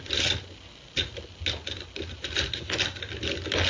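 Close handling noise: irregular rubbing and scratching with scattered small clicks, as makeup items or the phone are handled near the microphone.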